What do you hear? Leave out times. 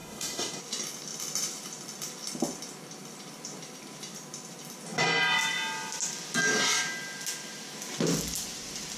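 Metal pot lid and utensils clanking against a pan, the strikes ringing briefly.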